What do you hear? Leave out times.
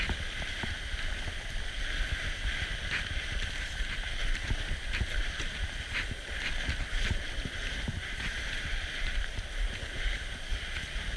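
Norco Bigfoot fat bike riding over a packed snow singletrack, heard from a handlebar-mounted camera: a steady rumble of the tyres and frame, with scattered sharp clicks and knocks as the bike rattles over bumps.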